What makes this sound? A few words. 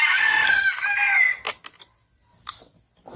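rooster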